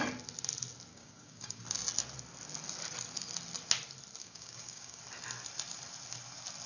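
Stuffed msemen frying in oil in a hot pan, sizzling and crackling after being turned to its second side, with a couple of sharp clicks of the spatula against the pan, about half a second in and near the middle.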